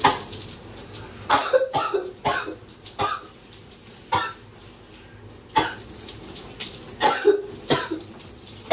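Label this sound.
cough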